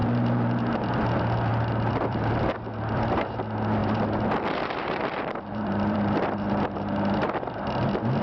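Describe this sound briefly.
A 1992 Chevrolet S-10 pickup's 2.8-litre V6 running under way, heard from inside the cab, with road noise.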